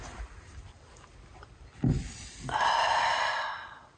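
A sudden thump about two seconds in, followed by a breathy rush of noise lasting about a second, like an exhale or sigh, over faint rustling.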